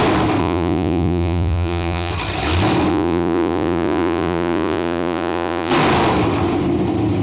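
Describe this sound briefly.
Rebuilt Ford 302 small-block V8 running on an engine stand through open, unmuffled headers. It is revved repeatedly.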